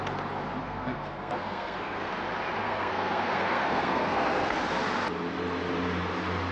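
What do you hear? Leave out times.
Steady engine rumble of a motor vehicle running nearby.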